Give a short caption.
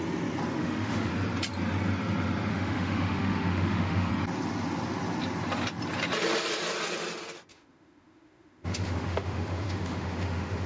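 Scrap metal pieces clanking and knocking as they are dropped into a steel hopper, over the steady hum of running machinery.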